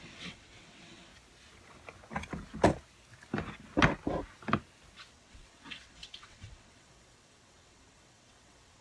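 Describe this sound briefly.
Handling noise from soap-making work.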